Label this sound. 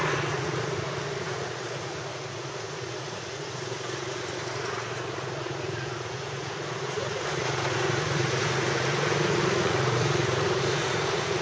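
traffic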